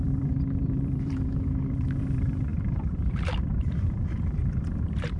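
A small fishing boat's engine idling with a steady low hum that drops out about three seconds in, leaving a low rumble.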